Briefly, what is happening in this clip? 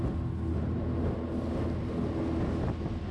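Small boat's motor running steadily at cruising speed, with wind buffeting the microphone as the boat moves.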